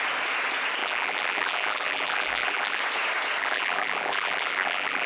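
Audience applauding steadily, a dense, even clapping that holds at one level throughout.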